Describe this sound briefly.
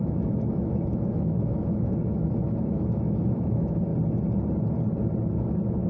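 Car cruising at a steady speed on an expressway: engine and tyre noise as a steady low hum that does not change.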